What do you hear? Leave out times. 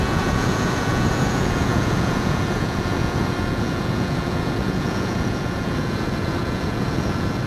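RC plane's motor and propeller heard through its onboard keychain camera.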